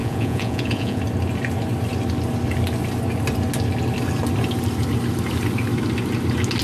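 Breaded tuna cakes frying in shallow hot oil in a nonstick pan: a steady sizzle, dotted all through with small sharp crackles and pops of the grease, over a steady low hum.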